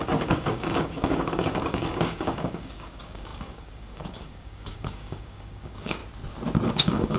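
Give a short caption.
Two Petit Brabançon puppies playing and scuffling inside a padded fabric carrier bag, with rustling of the bag and small puppy play noises. It comes in two bouts.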